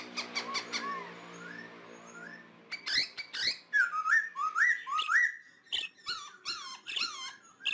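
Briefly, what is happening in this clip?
Birds chirping and squawking in quick, repeated gliding calls, in several busy spells with short pauses, with scattered crackling clicks from a wood fire.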